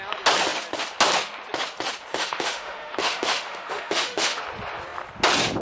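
Handgun fired in a fast string of a dozen or more shots, often two in quick succession, with short gaps between groups.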